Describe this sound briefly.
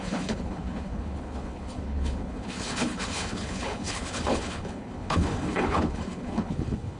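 A run of cutting sounds that change abruptly: a cordless angle grinder whining as it cuts a plastic sheet, scraping and rubbing with sharp knocks of hand work on a wooden board.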